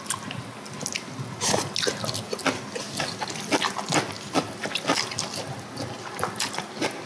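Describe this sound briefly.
Close-miked eating: wet slurps and chewing of sauced buckwheat noodles, with many small clicks and smacks.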